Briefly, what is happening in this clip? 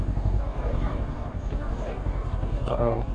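Honda CB500X's parallel-twin engine running at low speed.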